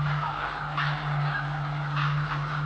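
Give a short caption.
Grey heron chicks calling in the nest: an irregular run of short, rough calls with a few sharper clicks, over a steady low electrical hum.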